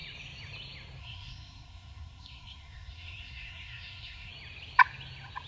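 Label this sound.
turkey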